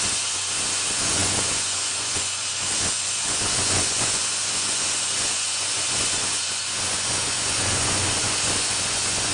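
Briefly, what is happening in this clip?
Plasma cutter cutting through stainless steel plate: the arc and gas jet make a steady, loud hiss with a thin high whine above it.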